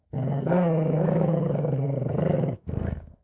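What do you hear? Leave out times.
A dog growling viciously in long, continuous growls.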